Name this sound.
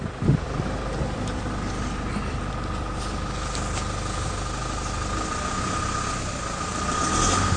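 diesel engine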